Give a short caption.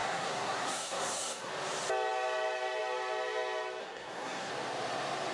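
Diesel freight locomotive's air horn sounding the grade-crossing signal as the train approaches.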